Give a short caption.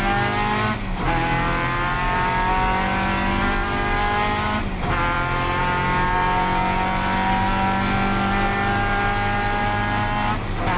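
Caterham Seven's 2.3-litre Ford Duratec four-cylinder racing engine, heard from the driver's seat.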